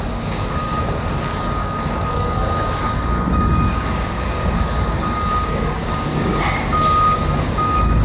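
A vehicle's reversing alarm beeping at one steady pitch, over a low rumble.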